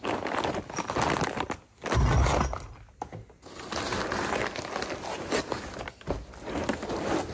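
Crinkling and rustling of plastic parts bags, crumpled kraft packing paper and a foam sheet as hands dig through a cardboard box, in irregular bursts with short pauses. A sudden thump about one and a half seconds in is the loudest sound.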